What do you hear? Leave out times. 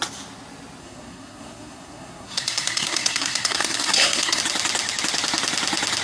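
AfterMath Kirinex M4-style airsoft rifle firing at a plywood target.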